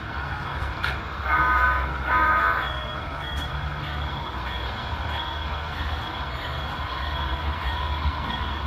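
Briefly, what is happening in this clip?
Model diesel locomotive's onboard sound decoder giving two short horn toots, over a steady low diesel-engine rumble from the small speaker; a thin steady high whine comes in just after the toots.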